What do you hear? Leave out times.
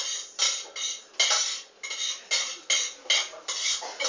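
Hoover front-loading washing machine in the main wash, its drum tumbling a sudsy coloureds load: a rapid, irregular run of clinks and clicks as the load knocks against the drum.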